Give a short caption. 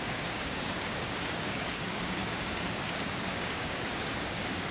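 Steady rain falling on a wet surface, an even hiss of drops.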